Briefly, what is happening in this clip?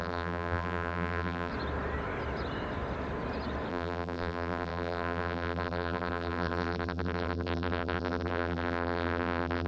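Distant passenger train running along the line, a steady low rumble that slowly grows louder as it approaches, with small birds chirping throughout.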